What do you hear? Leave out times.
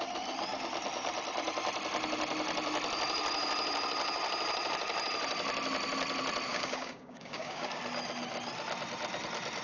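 Frister & Rossmann Model 503 electric sewing machine running.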